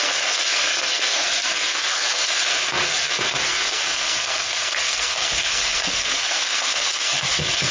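Raw pork pieces sizzling as they fry in hot oil in a frying pan, with a steady hiss. A wooden spatula stirs them, knocking and scraping against the pan a few times, most often near the end.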